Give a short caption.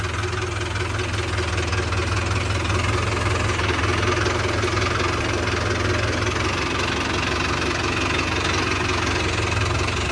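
Mahindra Arjun Novo 605 tractor's diesel engine running steadily as it is driven, heard from the driver's seat.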